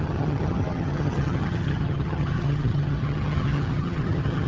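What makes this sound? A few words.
road traffic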